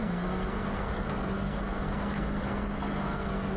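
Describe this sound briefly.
Ford Cortina engine heard from inside the car under way, its revs climbing and falling continuously.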